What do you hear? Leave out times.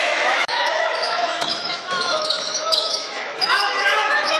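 Live basketball game sound: a ball bouncing on a hardwood gym floor among short sharp strikes, with players' and spectators' voices calling out in a large hall.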